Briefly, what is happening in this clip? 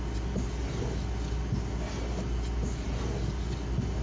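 Knife blade being stropped on a leather paddle strop loaded with white compound.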